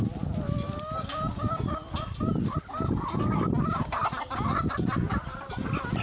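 A flock of hens clucking and calling over one another, over a low, uneven rumble.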